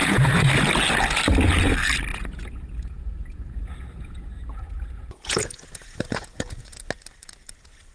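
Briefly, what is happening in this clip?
Seawater sloshing, splashing and gurgling around a waterproof action camera as it dips under the surface and comes back out, in several loud rushes with quieter stretches between.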